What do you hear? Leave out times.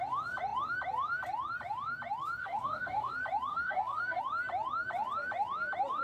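Ambulance siren yelping.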